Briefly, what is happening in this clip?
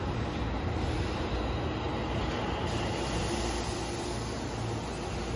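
Tokyo Metro 16000 series subway train passing at low speed along an underground station platform: a steady rumble of wheels on the rails and running gear.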